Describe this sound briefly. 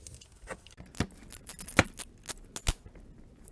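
Socket ratchet clicking as a 13 mm bolt on a power steering line mount is loosened: scattered single clicks.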